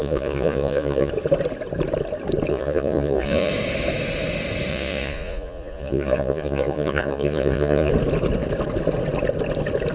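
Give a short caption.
Scuba diver breathing underwater through a regulator.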